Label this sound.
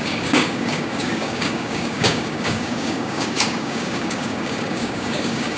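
knocks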